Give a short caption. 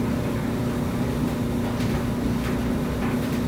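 Front-loading clothes dryer running: a steady hum and low rumble from the turning drum as the load tumbles, with faint scattered clicks.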